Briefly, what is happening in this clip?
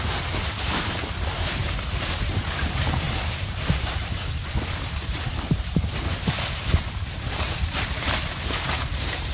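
Handling noise from bare-rooting avocado seedlings: scattered knocks, taps and crackling rustle as potting soil is shaken and knocked off the roots and the black plastic sleeves are pulled away, with footsteps on soil.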